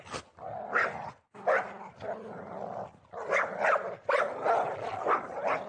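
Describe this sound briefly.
Puppy growling with short barks and yips in quick, irregular bursts: play growling while it tugs and chews on a leash.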